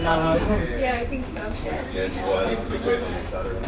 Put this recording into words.
On the train near Sandycove and Glasthule station. Train stopping, doors opening and closing.